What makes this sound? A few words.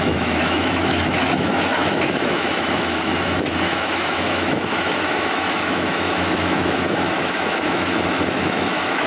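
excavator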